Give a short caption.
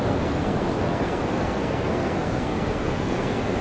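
Steady rushing wash of surf breaking on a sandy beach, mixed with rain, swelling and easing slightly.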